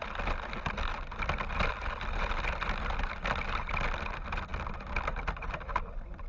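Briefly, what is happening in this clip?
Radio-controlled car running, picked up by the GoPro mounted on it: a loud, noisy rush with many small knocks.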